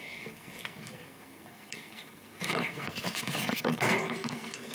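Hard objects clicking and rattling as things are handled in a guinea pig cage: a single click about two seconds in, then a dense burst of clatter lasting about two seconds.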